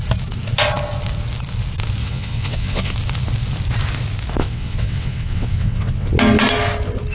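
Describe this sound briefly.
Dried caplin sizzling and crackling on the hot top of a wood-burning tent stove, a steady hiss with small pops.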